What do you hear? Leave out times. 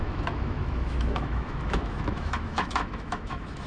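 Irregular sharp clicks and light metallic taps from hand tools and parts being handled under a car, over a steady low rumble.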